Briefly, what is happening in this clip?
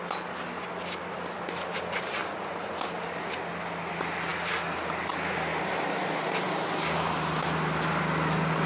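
Tennis balls struck back and forth in a baseline rally.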